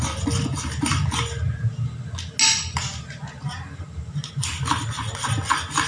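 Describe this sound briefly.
Metal spoon clinking and scraping against a ceramic bowl in quick runs of taps while stirring slime.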